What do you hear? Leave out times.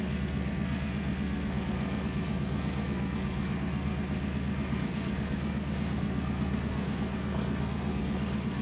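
Floatplane engine and propeller heard from inside the cabin, a steady drone while the plane taxis on the water.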